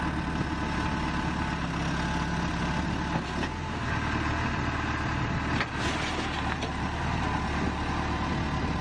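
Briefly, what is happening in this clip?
2001 John Deere 410G backhoe's 4.5-litre four-cylinder diesel engine running at a steady speed.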